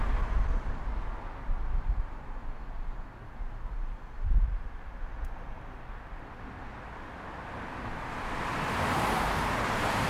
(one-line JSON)
{"title": "Seminary Av:Outlook Av, Oakland, CA, USA - Highway", "date": "2019-10-26 04:00:00", "description": "I sat alongside a bend where cars tend to zip by and recorded their sounds with a Zoom H4n recorder.", "latitude": "37.78", "longitude": "-122.18", "altitude": "44", "timezone": "America/Los_Angeles"}